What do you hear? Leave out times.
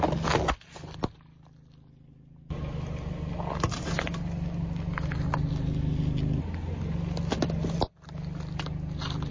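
A car engine running at a steady low hum while the slowly rolling tyre crushes soft objects, such as yogurt squeeze pouches, with scraping and crackling.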